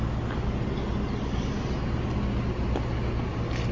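Steady low rumble of road traffic, even and unbroken.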